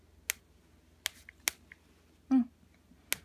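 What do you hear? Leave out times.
Long fingernails tapping on a tablet's glass touchscreen: about eight sharp, separate clicks at uneven spacing, as a number is keyed into an on-screen keypad.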